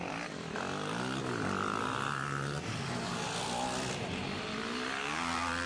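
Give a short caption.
Several sport quad (ATV) engines revving on a race start line, their pitch rising and falling.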